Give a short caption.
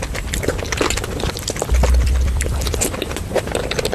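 Close-miked eating sounds of Indian chaat: chewing and crunching with many sharp mouth clicks and smacks, and fingers squishing through the wet chaat in its gravy.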